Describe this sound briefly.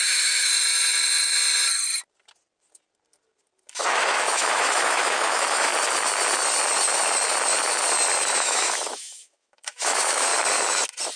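Benchtop band saw running with a steady whine as it cuts a walnut handle blank.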